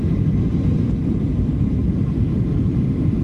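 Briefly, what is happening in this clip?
Jet airliner's engines and airflow: a steady, loud, low rumble that does not change.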